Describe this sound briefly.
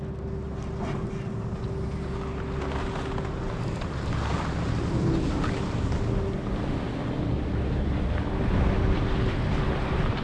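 Wind rushing over the camera microphone during a downhill ski run, with the steady hiss and scrape of skis sliding on the snow.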